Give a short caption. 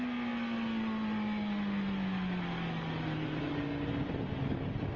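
1996 Suzuki GSX-R 750's inline-four engine at high revs, heard from on the bike.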